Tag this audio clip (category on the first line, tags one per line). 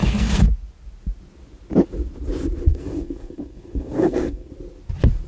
Sound effects > Objects / House appliances
bill
H5
note
XY
Zoom-H5